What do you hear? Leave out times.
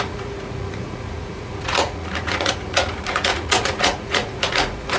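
Plastic 3x3 Rubik's cube, 57 mm, being turned fast by hand during a speed solve: quick runs of sharp clicks as the layers snap through their turns.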